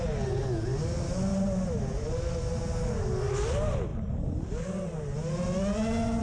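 FPV quadcopter's electric motors and propellers whining, the pitch swooping up and down with the throttle, then held high and steady over the last couple of seconds. A rough wind rush on the onboard camera's microphone runs underneath.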